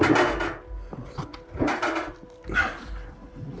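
A backpack rubbing and scraping against the rough walls of a narrow gap as it is squeezed and handed through, in three or four short bursts, the first the loudest.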